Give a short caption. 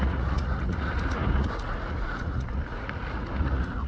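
Mountain bike descending a dirt singletrack at speed: wind rushing over the camera microphone, tyres rumbling on the dirt, and frequent clicks and rattles from the bike.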